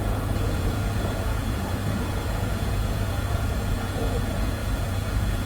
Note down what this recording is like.
Heating pipes often carry sound around buildings. Here the voices of people in the Mensa cafe a floor below mix in the with the system hums and hisses.